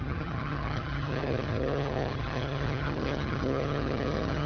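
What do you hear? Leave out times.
Single-cylinder dual-sport motorcycle engine running under way.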